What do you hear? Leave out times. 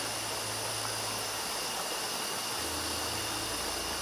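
Steady rush of a river's flowing water, with a continuous high trill of crickets singing over it.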